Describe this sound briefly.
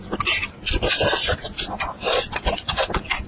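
Close-miked chewing of stir-fried bamboo shoots and cured pork: a dense, irregular run of small crunches and wet mouth clicks.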